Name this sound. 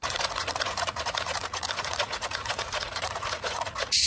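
cicada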